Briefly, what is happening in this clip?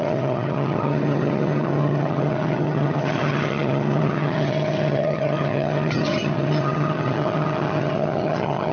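Gas engine of a Wolfe Ridge 35 HO hydraulic log splitter running steadily while ash rounds are split.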